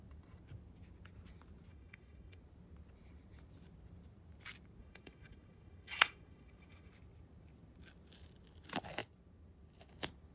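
Sealed lid of a Calippo Orange ice lolly tube being peeled off the cardboard tube: quiet rustling and crinkling, with a few sharper tearing crackles, the sharpest about five and a half seconds in and a short cluster about eight and a half seconds in.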